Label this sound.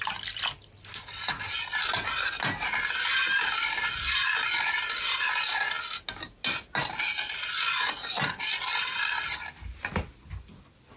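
stirring spoon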